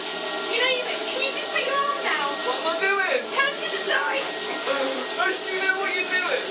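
Spray-tan machine's blower running steadily with a constant hiss of spray from the gun, which is left running nonstop.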